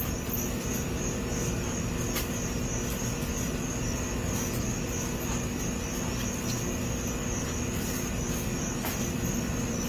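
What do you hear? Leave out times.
Crickets chirping steadily in a rapid, even pulse over a constant low hum.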